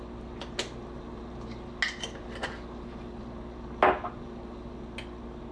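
Light clinks and taps of kitchen utensils and containers being handled, about eight short knocks spread over several seconds, the loudest a little past three and a half seconds in with a brief ring. A faint steady hum runs underneath.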